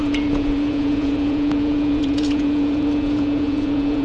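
A steady low hum, with a few faint clicks and small splashes as cut potato sticks are put into a bowl of water: a couple near the start and a few more around two seconds in.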